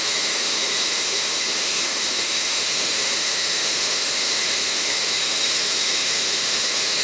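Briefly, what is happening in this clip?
Large vertical band saw ripping a log lengthwise, a steady high hiss of the blade running through the wood.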